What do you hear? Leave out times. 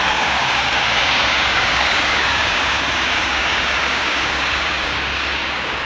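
Airbus A330-300 with Rolls-Royce Trent 700 engines on final approach and touchdown.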